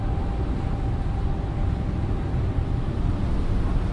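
Loud, steady low roar of strong wind buffeting the microphone, with a faint held tone dying away in the first couple of seconds.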